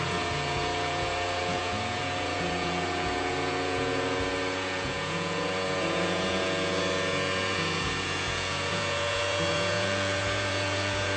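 Flashforge Adventurer 5M CoreXY 3D printer running its automatic vibration calibration: the stepper motors shake the print head to test for resonance, making an extremely noisy buzzing hum whose tones shift in pitch as the test moves through its frequencies.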